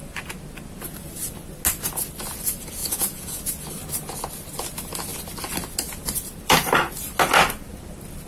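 Small clicks and scrapes of a precision screwdriver and gloved hands working on the side plate of a Daiwa Seiko Coronet 5 fishing reel, with one sharp click about one and a half seconds in and two louder scrapes close together near the end.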